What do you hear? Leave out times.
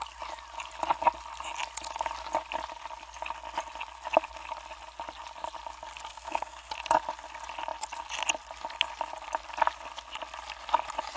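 A block of ice melting while submerged in water, heard through contact microphones frozen inside it: dense, irregular clicks and pops over a steady hiss.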